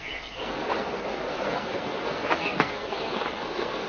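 A steady rushing noise like running water, with a few faint short high chirps.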